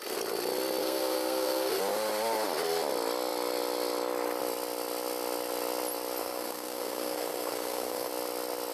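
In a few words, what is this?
small engine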